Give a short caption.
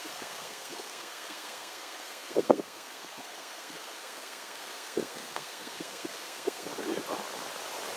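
Steady wind noise on the microphone, with a few brief faint sounds scattered through it.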